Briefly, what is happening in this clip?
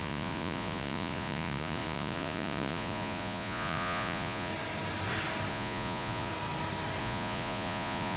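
Steady hum of running workshop machinery with faint steady tones.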